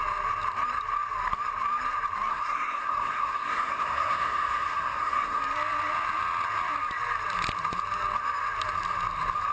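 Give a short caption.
Onboard sound of an autocross race car driven flat out on dirt: the engine's revs rise and fall again and again through gear changes and corners, over a steady high whine.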